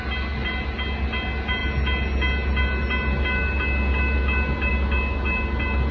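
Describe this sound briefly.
Railroad crossing warning bells ringing continuously, several pitched tones repeating over one another, as the crossing gates lower to signal an approaching train. A steady low rumble runs underneath.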